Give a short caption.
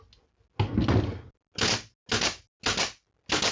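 Pneumatic nail gun firing nails into plywood.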